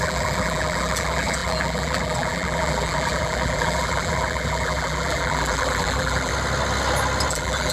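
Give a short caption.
Crawler bulldozer's diesel engine running steadily as the machine pushes soil with its blade, with a few sharp knocks now and then.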